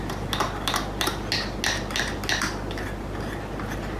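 A run of small sharp plastic clicks, about three a second, from small plastic pieces being handled and snapped in the fingers; they stop a little before three seconds in.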